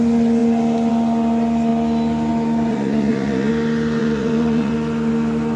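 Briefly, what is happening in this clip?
Rescue motorboat's engine running at a steady pitch as the boat goes by on the river.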